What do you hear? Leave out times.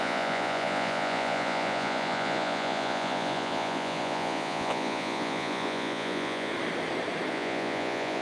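Small waterfall cascading over rock ledges into a creek pool.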